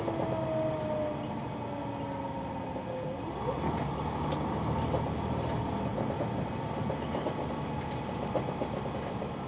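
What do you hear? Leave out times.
A 2004 Neoplan AN459 articulated bus heard on board from the rear seats, its Caterpillar C9 diesel running with a steady low drone amid rattles and creaks from the body.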